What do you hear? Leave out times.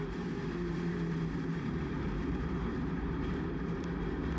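Race car engine heard from inside the cockpit under racing load.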